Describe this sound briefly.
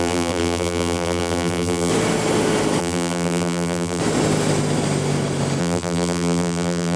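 Motorcycle engine heard from on the bike, with wind noise throughout.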